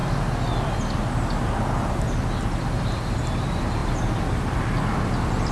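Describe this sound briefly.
Steady outdoor background noise with a low hum, and scattered faint high chirps of small birds.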